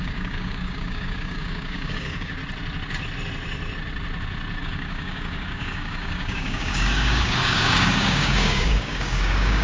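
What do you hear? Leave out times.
Vehicle engine running steadily at idle.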